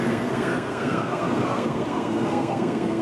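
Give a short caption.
Fire engine siren sounding a slow wail, heard from inside the cab: the tone rises, falls slowly.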